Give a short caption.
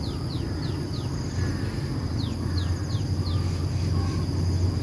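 Rural outdoor ambience: insects giving a steady high drone.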